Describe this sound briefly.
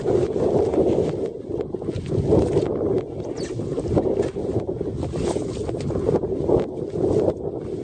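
Wind buffeting the microphone: a steady, gusting low rumble.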